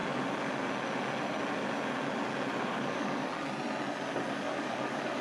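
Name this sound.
torch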